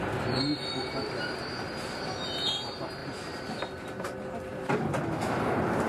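Paris Métro MP05 rubber-tyred driverless train running, heard from inside: a steady rumble with a thin high wheel squeal from about a half to two and a half seconds in, and a sharp knock about four and a half seconds in.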